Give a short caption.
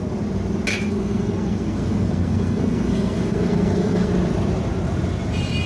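Steady low rumble of road traffic, with a few short high beeps that sound like vehicle horn toots, and occasional sharp clicks as stiff tape strips and the metal guard are handled.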